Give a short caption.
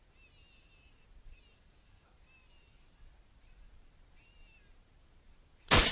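Short, high, wavering distress cries repeat in bursts, the kind played from a predator call.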